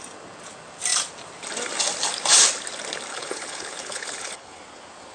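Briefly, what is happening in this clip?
Stone-laying work on garden steps.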